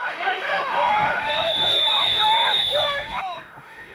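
Spectators cheering and shouting over one another during a youth football play, swelling about a second in. A long, steady whistle blast, a referee's whistle, sounds over the crowd from about one and a half seconds in and stops just past three seconds.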